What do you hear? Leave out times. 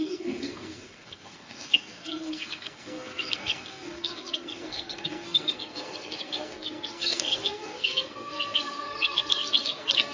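Domestic chickens calling while they feed: a hen clucking low and repeatedly under a steady stream of short, high peeps from young chicks, with a few sharp taps along the way.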